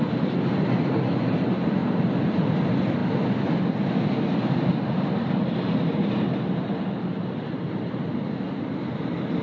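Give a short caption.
A freight train hauled by a Class 155 electric locomotive rolls slowly past.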